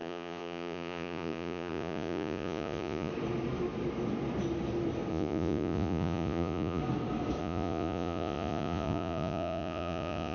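An Auckland AM class electric multiple unit pulls into the platform and slows. Its electric drive whines with slowly falling pitch over a steady rumble of wheels on rail.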